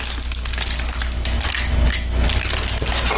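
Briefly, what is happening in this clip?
Plastic piping bag crinkling and rustling in irregular bursts as it is handled and filled with thick batter, with a spoon scraping against a plastic mixing bowl.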